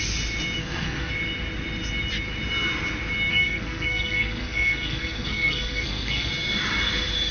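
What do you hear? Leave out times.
Multi-spindle CNC router's spindle motors running with a steady high-pitched whine made of several tones.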